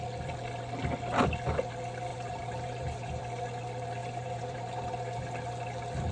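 Water splashing and trickling down inside a 3D-printed hydroponic tower, fed by a VIVOSUN 800 GPH submersible pump that hums steadily. A brief knock about a second in.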